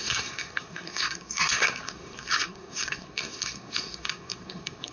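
Metal spoon tossing chopped garlic chives and carrot in a wet soy, vinegar and chili-flake dressing in a ceramic bowl: irregular short wet squelches and clicks, the loudest about a second in.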